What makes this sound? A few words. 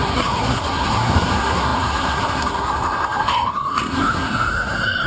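siren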